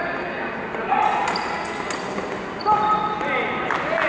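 Echoing voices in a large sports hall, with a sharp knock about three seconds in that leaves a short ringing tone.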